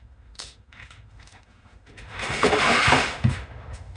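Soft clicks of a Velcro strap being pressed onto the chair frame, then about two seconds in a loud rustle of the velvet cushion cover being handled, with a few light knocks from the chair.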